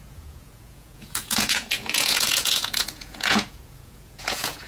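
Packaging of an iPhone 12 Pro box crinkling and tearing as it is handled and opened: about two seconds of rustling with sharp crackles, then a shorter, softer rustle near the end.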